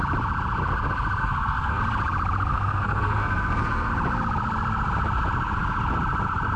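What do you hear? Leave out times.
Police siren.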